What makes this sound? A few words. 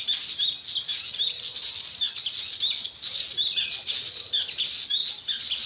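bird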